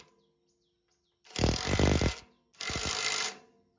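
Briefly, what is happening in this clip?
Four short, loud bursts of rough, rapidly pulsing power-tool noise, each cut off abruptly into silence. After them comes a quieter low hum with light clicks and knocks.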